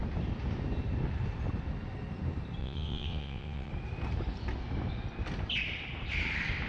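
Go-kart running flat out, heard onboard as a steady low rumble, with tyres squealing on the smooth track surface in a sharp turn near the end.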